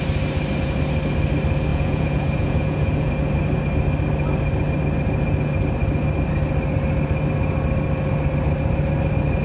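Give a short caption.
English Electric Class 20 diesel locomotive's eight-cylinder turbocharged engine idling steadily, with a deep drone under the whistle of its turbocharger.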